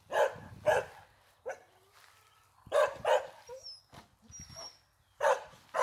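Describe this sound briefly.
Short, loud animal calls come in quick runs of two to four, repeated several times, over faint, high, falling peeping from week-old ducklings.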